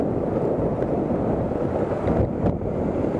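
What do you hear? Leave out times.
Wind buffeting the microphone of an action camera mounted on a moving electric scooter, a loud, steady rumble with no distinct tones.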